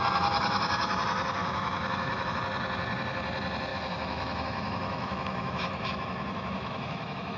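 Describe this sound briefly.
HO scale model freight train running past on the layout's track.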